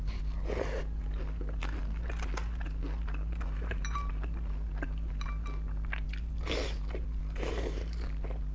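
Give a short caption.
Close-miked eating of pan-fried dumplings with a crispy lace skirt: irregular crisp crunches as the fried crust is bitten, and wet chewing in between, over a steady low hum.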